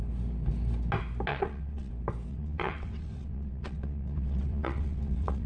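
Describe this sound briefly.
A wooden rolling pin knocking and rolling on a wooden pastry board while hands pat and press bread dough flat.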